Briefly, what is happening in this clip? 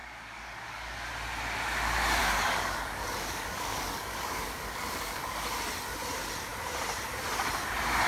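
LNER Azuma (Hitachi Class 800-series) train running past along the platform.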